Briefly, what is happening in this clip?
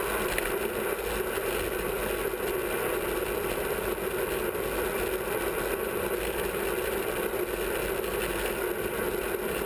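Steady wind rushing over the microphone of a camera on a moving bicycle, mixed with road noise, unchanging throughout.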